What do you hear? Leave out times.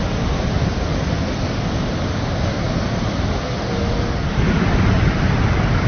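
Godachinamalaki Falls on the Markandeya River in full flood: a steady, heavy rushing of water over the falls.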